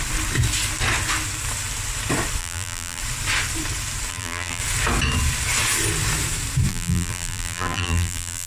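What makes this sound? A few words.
stirring pot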